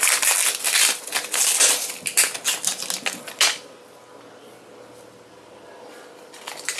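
Plastic food packaging crinkling and rustling as a sealed packet of sliced ham is handled and opened. It goes nearly quiet for about three seconds, then wrappers crinkle again near the end.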